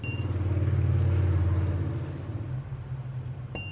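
A low engine rumble, as of a motor vehicle passing by, swelling over the first two seconds and then fading. A faint high-pitched tone sounds briefly near the start and again near the end.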